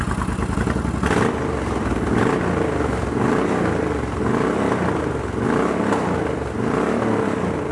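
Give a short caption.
2000 Suzuki VL1500 Intruder's liquid-cooled V-twin engine idling.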